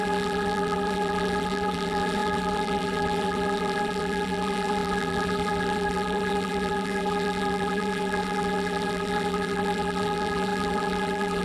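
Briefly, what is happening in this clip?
Model aircraft's motor and propeller heard from the onboard camera: a steady whine of fixed tones over a low hum.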